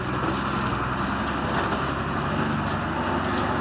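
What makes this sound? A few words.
truck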